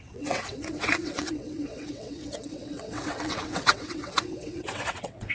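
A dove cooing in a quick run of low, evenly repeated notes that stops about four seconds in. Over it, a spoon scrapes and clicks as watermelon flesh is scooped out and dropped into a steel mixer jar.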